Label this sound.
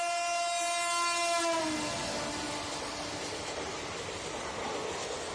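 train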